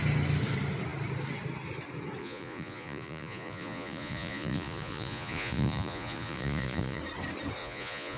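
Street traffic: cars driving past close by, engines running over steady street noise, with the loudest passes near the start and about five and a half seconds in.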